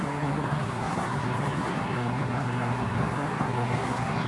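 Steady distant hum of highway traffic rising from the road far below, with no single vehicle standing out.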